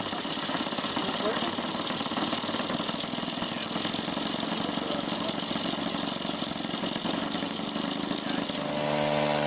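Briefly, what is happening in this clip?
Model-airplane YS four-stroke glow engine running on the ground.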